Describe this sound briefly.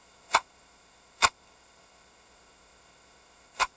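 Computer mouse clicks: about seventeen single, sharp clicks at uneven intervals, sometimes in quick pairs, over near silence.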